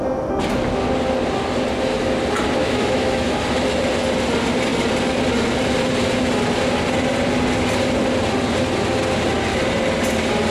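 Motorised garage door opener raising a sectional overhead door: a steady mechanical rumble with a constant hum and an occasional click.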